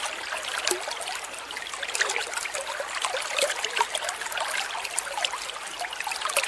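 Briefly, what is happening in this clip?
Water trickling steadily with a light bubbling crackle.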